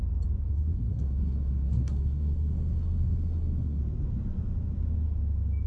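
Turbocharged 408 LS V8 running under light throttle while the car is driving, heard from inside the cabin as a steady low drone. The engine note rises a little about a second in and eases off again near the middle.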